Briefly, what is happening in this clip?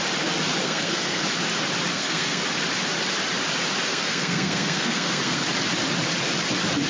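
Heavy rain falling steadily on a flooded yard and pooled standing water, an even hiss.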